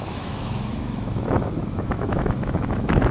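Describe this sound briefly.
Wind buffeting the microphone of a camera on a moving motorbike, with the sound of the bike and passing traffic underneath.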